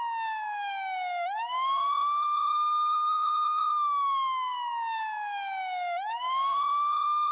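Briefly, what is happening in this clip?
Police siren sounding a slow wail.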